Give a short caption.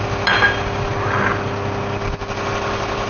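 Espresso machine running with a steady low hum while the shot is pulled.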